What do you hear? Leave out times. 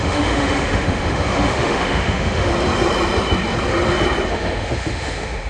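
Freight train of container flat wagons rolling past, with steady wheel rumble and clatter on the rails and thin high wheel squeal.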